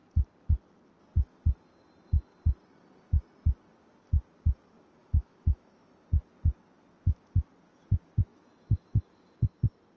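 Heartbeat, a low double thump (lub-dub) about once a second, quickening over the last few seconds.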